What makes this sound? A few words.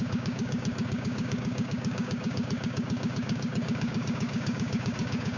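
diesel engine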